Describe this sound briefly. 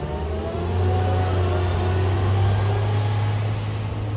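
Combine harvester engines running: first a Claas combine driving off along the road with a loud low drone.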